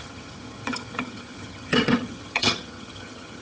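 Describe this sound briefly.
Stir-frying noodles in a skillet: utensils stirring and tossing with light sizzling, and sharp knocks against the pan.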